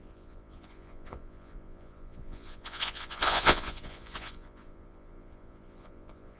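Foil wrapper of a hockey trading-card pack being torn open and crinkled by hand, loudest about three and a half seconds in and lasting a couple of seconds.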